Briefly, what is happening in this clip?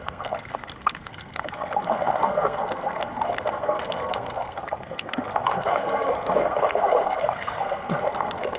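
Shallow water heard underwater: faint water noise with many scattered sharp clicks throughout.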